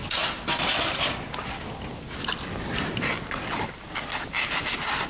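Styrofoam crunching and scraping in short, irregular crackles as a thin sliver of foam is handled and worked into a gap between foam insulation boards. The crackles come closer together in the second half.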